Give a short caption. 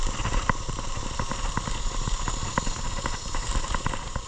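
Motorcycle running steadily while being ridden, with a dense, even rumble throughout.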